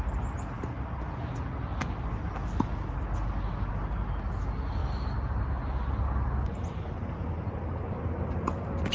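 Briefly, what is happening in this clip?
Tennis ball struck by a racket during a rally.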